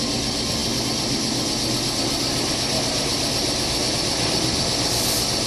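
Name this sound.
train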